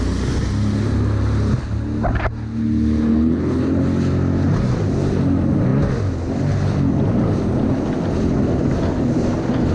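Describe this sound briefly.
Sea-Doo jet ski's engine running at speed, its note rising and falling as the throttle changes, with water spray and wind on the microphone.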